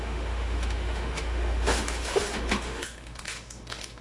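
Plastic food-container lids clattering and scraping against each other as they are handled and sorted, over a steady low hum. The handling stops about three seconds in, leaving a quieter background with a few light clicks.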